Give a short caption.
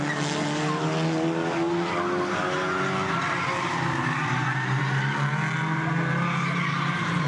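The engines of several small hatchback oval race cars running hard together, overlapping at different pitches that rise and fall as they race around the track.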